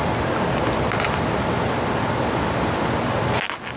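A cricket chirping in the background, a short high chirp repeating about every two-thirds of a second over a steady hiss. A few light clicks sound about a second in, and a sharp click comes near the end, after which the background drops.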